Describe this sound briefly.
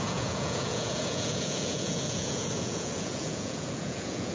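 Surf.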